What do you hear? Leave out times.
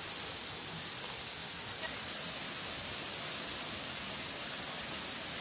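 Chorus of cicadas in the bush.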